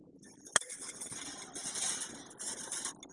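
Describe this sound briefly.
Steel fence wire being handled and twisted with a small hand tool: metallic scraping and clinking.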